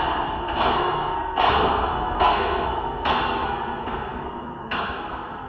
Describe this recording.
Wind in a construction barrier, an old thread hits the grid. Audiotalaia contact microphones.